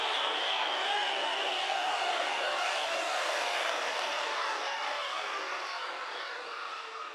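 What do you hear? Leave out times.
Electric commuter train moving through an underground station.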